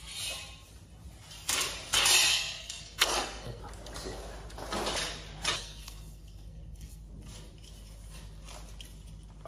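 Flat-pack furniture parts being handled and fitted: several short knocks, clinks and scrapes of metal frame bars and panels against each other and the floor, over a steady low hum.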